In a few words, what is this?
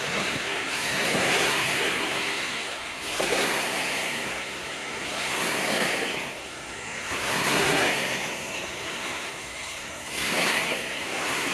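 waves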